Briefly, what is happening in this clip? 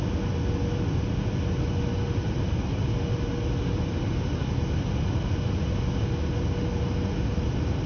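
Cabin noise inside a Boeing 737 MAX 8 on final approach: a steady rush of air and engine hum with a faint held tone.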